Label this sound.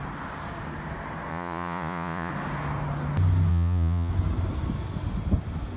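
car engine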